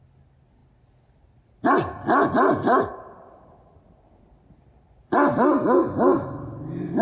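Central Asian Shepherd Dog (Alabai) alarm barking at animals heard in the woods: a quick run of four barks about one and a half seconds in, then after a pause another run of about five, the last one a little apart near the end.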